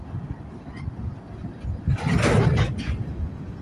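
Slow-moving freight train rolling past: a low rumble of wheels on rail, rising to a louder, noisier stretch about two seconds in before easing off again.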